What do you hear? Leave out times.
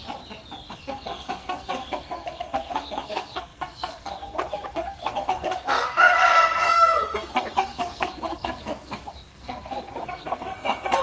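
Aseel chickens clucking and calling, with short sharp clicks scattered throughout.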